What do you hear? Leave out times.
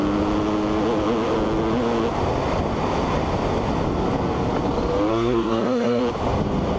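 TM Racing EN300 two-stroke enduro motorcycle engine under way.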